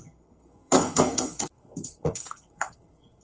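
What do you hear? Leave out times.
Cauliflower florets dropped into a stainless steel pot of hot water: a scatter of short splashes and knocks.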